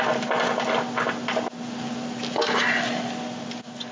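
Light metallic clicks and taps of a brake-line mounting bracket, its bolt and the line's hardware being handled and fitted by hand, several quick ones in the first second and a half, then a single tap a little after the middle.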